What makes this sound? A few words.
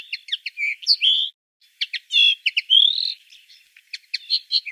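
songbird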